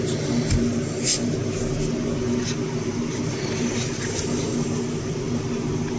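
Handling noise from a night vision monocular and a paper manual being moved on a desk: a small knock about half a second in, a short rustle just after it and a few faint ticks later. A steady low hum runs underneath.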